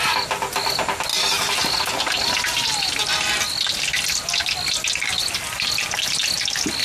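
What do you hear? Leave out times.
Chicken popcorn pieces deep-frying in hot oil.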